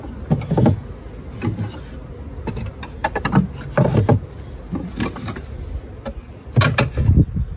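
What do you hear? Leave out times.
Wooden beehive frames being set back into a Colony Keeper hive body, one after another.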